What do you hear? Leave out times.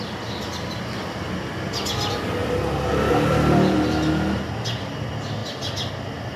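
Small birds chirping in short, scattered calls over a steady outdoor background hum.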